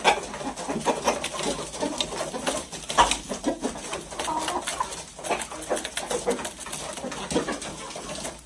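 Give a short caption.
Chickens clucking at a wooden feed trough, with many short, sharp taps of beaks pecking grain.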